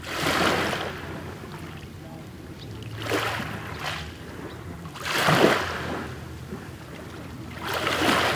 Soundscapes > Nature
Corfu - Boukari Beach - Waves Lapping Pebbles
Field-recording made in Corfu on an iPhone SE in the summer of 2025.
pebbles, water, beach, ocean, lapping, waves, fieldrecording, shore, sea, corfu